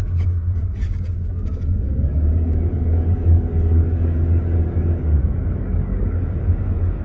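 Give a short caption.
Steady low rumble of a car's engine and tyres, heard from inside the moving car.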